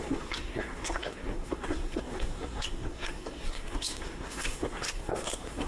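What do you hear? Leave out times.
Cooked lobster shell being cracked and pulled apart by hand, with bites of the meat.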